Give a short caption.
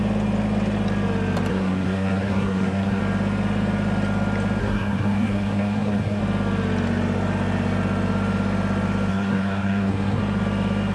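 Kubota BX23S sub-compact tractor's three-cylinder diesel engine running steadily while the tractor works its front loader, the engine note shifting several times as throttle and load change.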